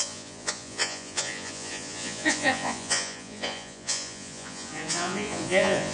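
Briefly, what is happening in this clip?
Metal spatula clinking and scraping against a steel wok while egg is stir-fried over a gas burner.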